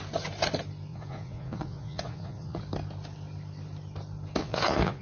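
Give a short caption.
Cardboard box being opened by hand, fingers prying at the lid's tuck flap.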